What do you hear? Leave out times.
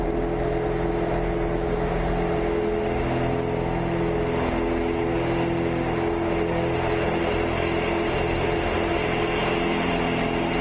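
Cessna 182's piston engine and propeller running steadily at takeoff power through the ground roll on a grass strip and into the climb-out.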